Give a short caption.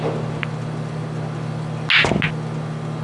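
Billiard balls clacking on a pool table: a cue tip striking the cue ball and balls knocking together, in three quick clusters of sharp clicks, over a low steady hum.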